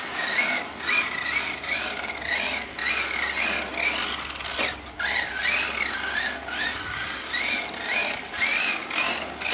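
Electric RC short course truck running, its motor and drivetrain whining in a pitch that rises and falls over and over as the throttle is worked.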